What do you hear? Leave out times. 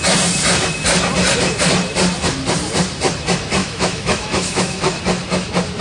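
Steam locomotive A10 No. 6, a small 1865 Neilson tank engine, pulling away.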